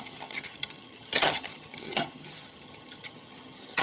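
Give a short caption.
Small cardboard trading-card boxes being opened and handled on a tabletop: irregular knocks and taps as boxes are picked up and set down.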